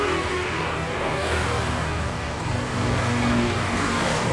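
A motor vehicle engine running close by, a steady low hum that swells a little partway through.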